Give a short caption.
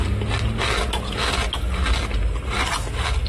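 Chewing hard, crunchy Calbee Jagariko potato sticks: a run of faint, irregular crisp crunches.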